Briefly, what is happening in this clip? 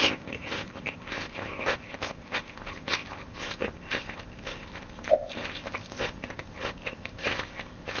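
Close-miked chewing of jjajang ramen noodles, with many small wet mouth clicks.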